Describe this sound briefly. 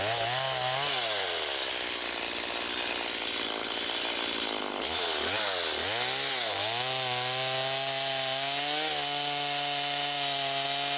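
Chainsaw cutting through a fallen tree.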